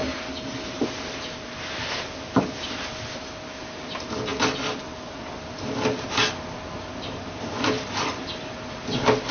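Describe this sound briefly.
Chef's knife slicing wiener sausages.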